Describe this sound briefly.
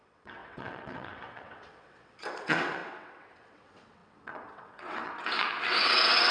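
A few handling knocks and clatters.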